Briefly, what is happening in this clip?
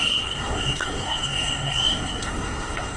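Chewing and scattered mouth clicks of someone eating rice and beef by hand.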